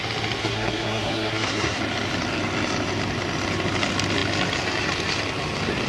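Valach VM R5-420 five-cylinder radial engine of a half-scale model Klemm Kl 25 running steadily in flight, with propeller noise, as the plane flies overhead and away.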